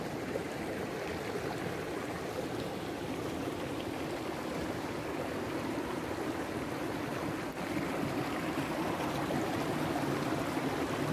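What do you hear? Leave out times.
Running water of a stream, a steady rushing that grows gradually louder.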